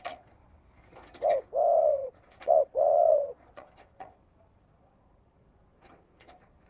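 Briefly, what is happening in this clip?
Spotted dove cooing.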